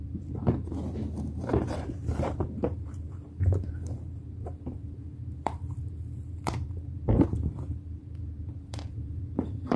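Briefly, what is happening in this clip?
Hands handling hardened epoxy resin pieces and a small silicone mold on a tabletop: irregular light clicks, taps and short crackles.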